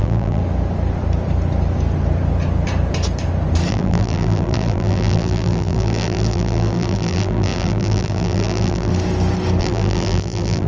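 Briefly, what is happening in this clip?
Stick welding.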